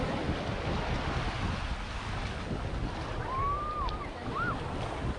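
Small waves washing and foaming over the shallows at the shoreline, with wind buffeting the microphone in a steady low rumble. Two brief faint high calls sound a little past the middle.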